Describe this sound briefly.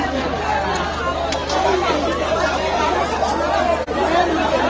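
Continuous speech: people talking, with a woman speaking into a microphone, in a language the recogniser did not transcribe.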